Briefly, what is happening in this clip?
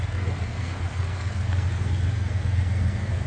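Storm runoff flowing steadily along a creek over stones, a continuous rush of water.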